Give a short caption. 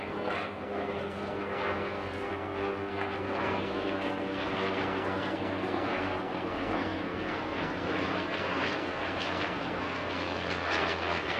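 Le Rhône rotary engine of a Bristol M1C monoplane in flight, a steady propeller-driven drone whose pitch slowly falls as the aircraft passes.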